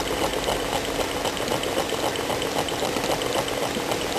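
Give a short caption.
Small homemade Stirling engine running steadily, its crank and wire linkages ticking in a rapid, even rhythm over a steady low hum.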